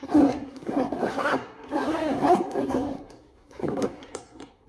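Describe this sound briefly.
Zipper on a Can-Am fabric door storage bag being pulled open and shut, several quick zips one after another.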